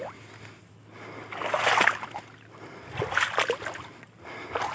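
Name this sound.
water splashing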